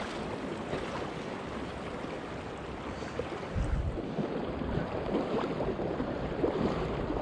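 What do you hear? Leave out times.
Swollen, fast-flowing river water rushing steadily close to the microphone, with wind noise on the microphone and a couple of brief low thumps.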